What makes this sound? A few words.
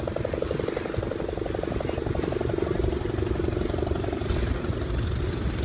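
helicopter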